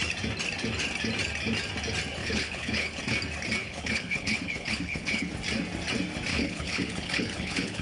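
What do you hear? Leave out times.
Many people in a marching crowd banging pots and pans, a dense clatter of metal strikes with a ringing metallic edge.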